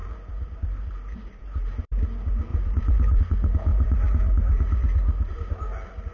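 Rapid, irregular clicking and clacking of a 4x4 speed cube's layers being turned by hand during a solve, with a heavy low rumble under the clicks. The sound cuts out briefly about one and a half seconds in.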